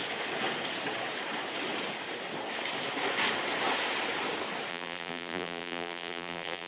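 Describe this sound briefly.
Elephant herd wading through a shallow muddy waterhole: a steady wash of splashing and sloshing water, with a few small splashes and knocks.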